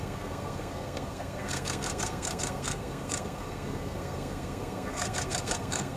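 Camera shutter firing in two quick bursts of rapid clicks, each about a second long, with a lone click between them. A steady low rumble runs underneath.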